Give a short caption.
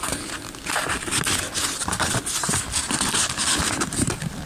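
A sheet of A5 copy paper being folded and creased by hand close to the microphone.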